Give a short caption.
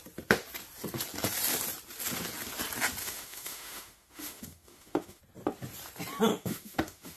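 Cardboard boxes, paper wrapping and a plastic bag being handled as a box is unpacked: irregular crinkling and rustling with scattered sharp clicks.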